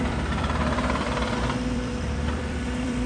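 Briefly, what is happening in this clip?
An excavator's diesel engine running with a steady low drone, close by.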